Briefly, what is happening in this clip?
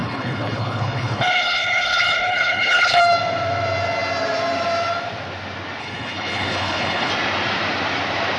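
Diesel-electric locomotive (Pakistan Railways HGMU-30R) rumbling up.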